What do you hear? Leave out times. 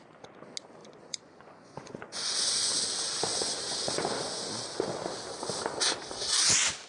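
Small Weco Star Rocket firework ignites in its launch stand: a few sharp crackles.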